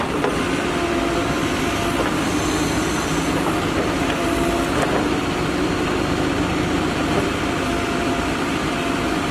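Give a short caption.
Mahindra Earthmaster SX90 backhoe loader's diesel engine running steadily while the backhoe arm digs, with a few brief knocks now and then.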